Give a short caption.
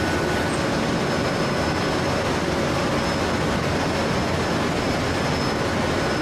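Steady car-assembly-hall noise: a constant hiss and hum of machinery and ventilation, with a few thin, steady whining tones over it.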